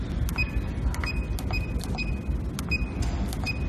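Keys on a portable CNC plasma cutter's controller keypad being pressed in quick succession, each press a click, most with a short high beep, about three a second over a low steady hum. A brief rush of noise near the end.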